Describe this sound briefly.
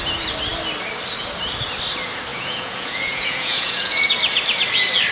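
Several songbirds singing outdoors, with repeated short chirps and trills.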